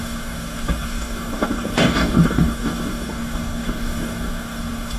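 Plastic shell of a laptop battery pack being pried apart by hand: one sharp crack about two seconds in as the casing pops open, followed by a short run of small plastic clicks and rattles.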